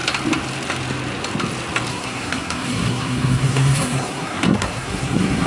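Bicycle being pedaled, making an abnormal noise whose cause the rider cannot find: irregular sharp clicks over a low drone that comes and goes.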